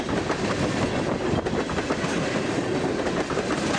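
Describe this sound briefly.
Freight train cars rolling through a grade crossing, wheels clacking steadily over the rail joints.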